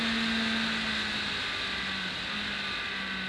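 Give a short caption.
BMW K1200S inline-four engine accelerating hard, heard from on board the bike.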